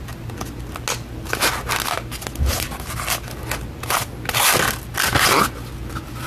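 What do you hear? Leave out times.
Paper being handled.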